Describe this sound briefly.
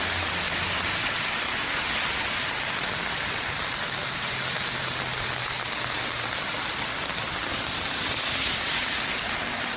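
Steady rain falling on a wet city street, a continuous hiss of drops.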